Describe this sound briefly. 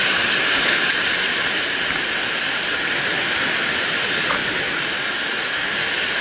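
Surf breaking and foaming over shoreline rocks: a steady hiss of rushing white water.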